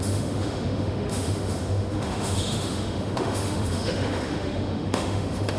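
A badminton rally: a shuttlecock struck by rackets several times, about a second apart, with sneakers squeaking briefly on the wooden court floor, over the steady hum of a large sports hall.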